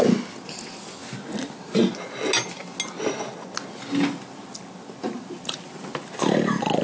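Wet, scattered mouth smacks and clicks of someone eating pumpkin pie straight off a plate with no hands. Near the end a longer, rough rumbling noise starts and carries on.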